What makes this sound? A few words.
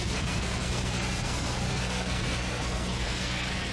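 diesel engine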